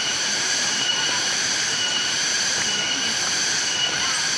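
Forest cicadas droning in a steady, high-pitched chorus.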